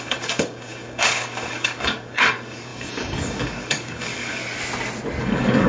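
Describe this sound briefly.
Handling noises.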